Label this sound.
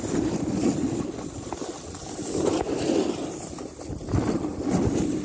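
snowboard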